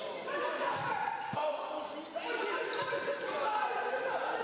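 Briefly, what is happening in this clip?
Live sound of an indoor futsal match: players shouting and calling to each other, with thuds of the ball being kicked and bouncing on the hall floor, all echoing in a large sports hall.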